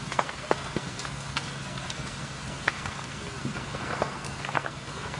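Burning building crackling, with irregular sharp snaps and pops over a steady low hum from the parked fire engine's running engine.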